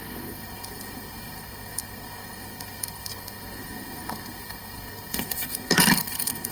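Small clicks of steel tweezers and a tiny screw being worked at a watch module's circuit board, mostly faint, with a few quicker clicks and one louder sharp clatter about five and a half seconds in.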